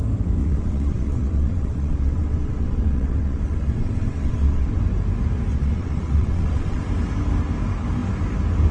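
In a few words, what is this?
car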